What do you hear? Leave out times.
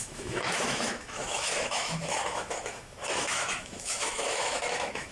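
Scissors cutting slowly through a sheet of drawing paper: a run of short snips with the paper rustling as it is turned.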